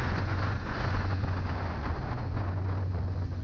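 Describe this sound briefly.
Snowmobile engine running under throttle along a trail at a mostly steady pitch.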